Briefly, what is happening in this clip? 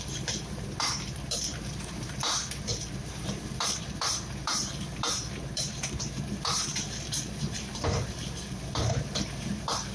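Metal ladle clacking and scraping against a stainless-steel wok as egg and rice are stir-fried, over a steady sizzle.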